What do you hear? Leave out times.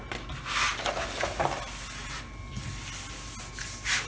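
Hands rubbing and smoothing the plastic cover film of a diamond painting canvas to flatten it on the table.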